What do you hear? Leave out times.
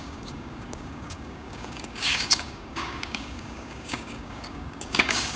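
Paper and envelopes rustling and being handled right at a phone's microphone, in irregular crinkles, scrapes and small clicks.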